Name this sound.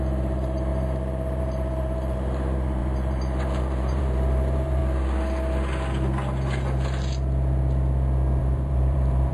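backhoe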